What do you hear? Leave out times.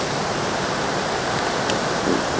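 Steady rush of water from a rocky rainforest creek and waterfall.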